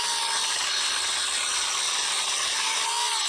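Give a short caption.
Harbor Freight 14-inch 120 V electric chainsaw starting after a few small clicks, running at a steady speed while cutting into a block of wood held in a vise.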